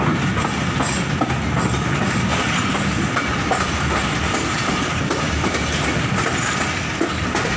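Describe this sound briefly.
Passenger train running slowly, its wheels on the rails heard through an open carriage doorway: a steady running noise with a few faint knocks.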